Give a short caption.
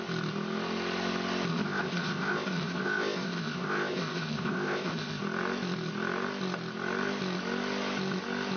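Yamaha Aerox 155's single-cylinder four-stroke engine running through an aftermarket stainless-steel muffler with its dB killer fitted: a steady idle.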